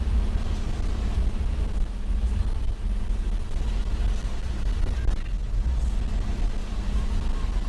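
Cabin noise of a Toyota HiAce Commuter van on the move: a steady low engine and road rumble.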